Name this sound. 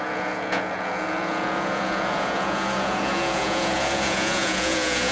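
racing boat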